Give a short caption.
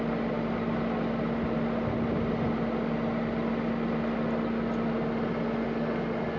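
Steady drone of an engine running, with a constant hum and no change in speed.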